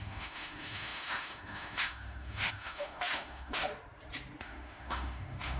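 Light rustling and scattered clicks, with one sharp click a little over three seconds in. Near the end a hand starts working dry fishing-bait powder and grain in a plastic bowl.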